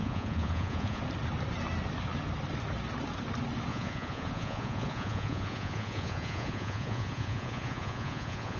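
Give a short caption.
Steady rush of running water in a swimming pool, with a few faint, short high chirps over it.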